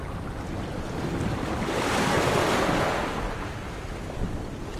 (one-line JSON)
{"title": "Jizanmilek, Koto island - Sound of the waves", "date": "2014-10-29 13:31:00", "description": "Sound of the waves\nZoom H6 +Rode NT4", "latitude": "22.06", "longitude": "121.57", "altitude": "9", "timezone": "Asia/Taipei"}